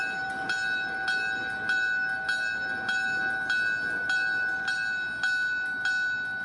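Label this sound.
locomotive bell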